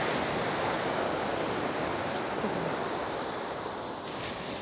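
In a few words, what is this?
ocean surf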